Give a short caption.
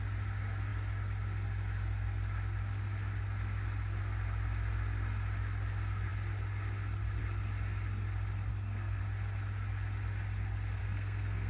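Steady low hum with a faint even hiss, unchanging throughout: room noise from an electrical or mechanical source.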